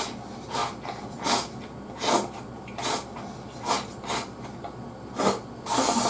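A person slurping and sucking in mapo glass noodles from a bowl held to the mouth: a string of short slurps about one every three-quarters of a second, with a longer, louder slurp near the end.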